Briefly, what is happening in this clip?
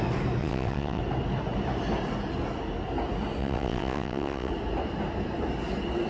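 New York City subway train running at speed in the tunnel, heard from inside the car: a steady rumble of wheels on rail with a low hum and a thin high whine.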